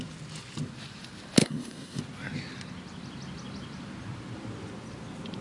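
Footsteps on grass, about two a second, as someone walks up, with one sharp click just before one and a half seconds in. After that, faint outdoor background with a few short, high chirps.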